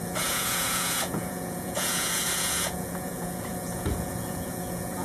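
Cordless drill-driver running in two short bursts of about a second each, backing out the screws that hold the battery switch panel. Two light knocks follow near the end.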